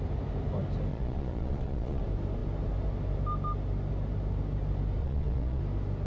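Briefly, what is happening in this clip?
Steady engine and road noise of a 1-ton refrigerated box truck driving along a country road, heard inside the cab as a continuous low hum.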